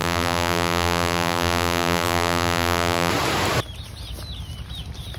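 Steady, loud rain hiss that cuts off abruptly about three and a half seconds in, leaving a quiet yard where birds chirp.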